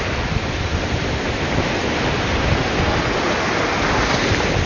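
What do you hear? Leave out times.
Ocean surf.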